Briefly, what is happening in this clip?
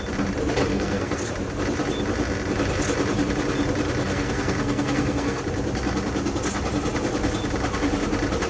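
Passenger train running at steady speed, heard from on board: a continuous rumble and hum of the moving train.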